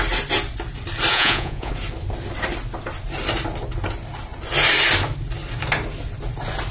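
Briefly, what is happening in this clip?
Handmade 80CrV2 steel knife slicing through a sheet of paper as a sharpness test.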